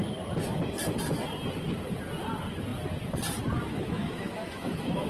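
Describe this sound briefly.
Passenger train running along the track, heard from an open window of the coach: a loud, steady rumble of wheels on the rails, with a few sharp clicks.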